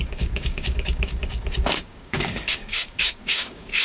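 An eraser block rubbed over watercolour paper, lifting off dried masking fluid. Quick, even rubbing for about two seconds, a brief pause, then slower separate strokes about three a second.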